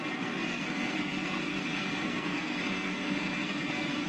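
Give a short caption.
Ghost-hunting ITC portal device putting out a continuous wash of garbled noise with faint tones running through it, played for listening to spirit answers.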